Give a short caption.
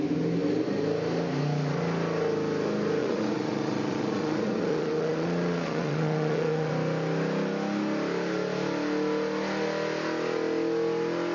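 Ford 347 cubic-inch stroker small-block V8 on an engine dyno making a power pull under load, its pitch climbing steadily as it sweeps from about 3,000 to about 5,500 rpm.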